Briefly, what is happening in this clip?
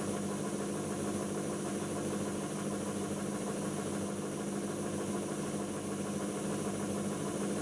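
Siemens iQ WIQ1430 front-loading washing machine in its interim spin at about 400 rpm: a steady motor whine over a low hum and vibration from the spinning drum, holding one speed throughout.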